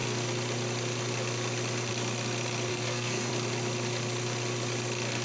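Wood lathe motor running steadily with a constant hum, spinning a keychain blank on a mandrel while friction polish is rubbed on with a paper towel.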